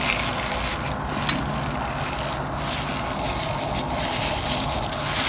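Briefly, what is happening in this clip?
Thin plastic bag worn over a hand crinkling and rustling in waves as it presses and spreads grated coconut and sugar onto puto bumbong.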